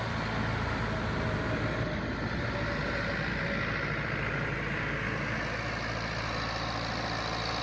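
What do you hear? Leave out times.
Ford 6610 tractor's four-cylinder diesel engine running as the tractor drives.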